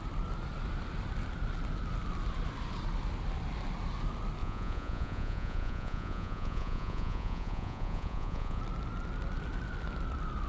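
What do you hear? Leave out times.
Emergency vehicle siren on a slow wail.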